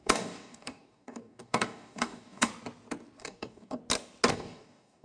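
Plastic push tabs of a Ford Explorer Sport Trac's wiper cowl grille snapping loose as the grille is pried up with plastic trim tools: a series of irregular sharp clicks and snaps, the loudest about a quarter second in, near two seconds, and two close together past four seconds.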